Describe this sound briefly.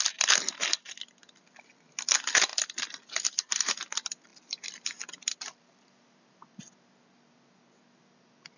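Trading cards and a foil pack wrapper being handled.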